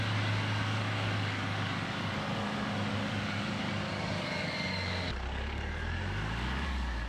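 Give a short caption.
Old Mahindra jeep's engine working hard as it pushes through deep mud, a steady drone.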